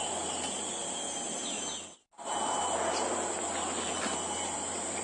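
Steady, high-pitched chorus of forest insects with a constant background hiss. The sound cuts out for a moment about halfway through.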